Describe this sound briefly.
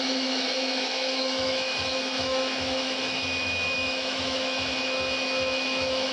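CNC router's high-speed spindle motor running with a steady whine as the bit carves wood, with small shifts in pitch now and then.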